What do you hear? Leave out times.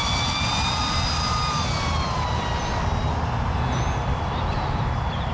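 Motor and propeller whine of a small sub-250 g RC flying wing flying past.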